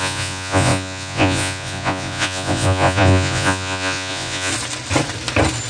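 Wooden spatula stirring and scraping egg and rice in a nonstick frying pan, in irregular strokes and taps against the pan over a light sizzle. The sharpest scrape comes about two and a half seconds in.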